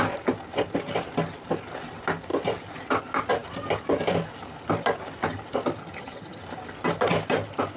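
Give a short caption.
Wooden spatula stirring thick tomato chutney in a stainless steel kadai.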